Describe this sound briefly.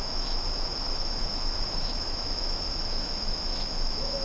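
Crickets chirring in a steady, unbroken high-pitched chorus.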